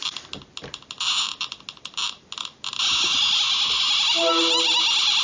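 TriField TF2 EMF meter's speaker crackling with irregular clicks as it picks up an iPhone's cellular radio bursts. About two and a half seconds in it changes to a steady, dense high-pitched buzz as the phone's RF output rises with an incoming FaceTime call. A short held tone sounds near the end.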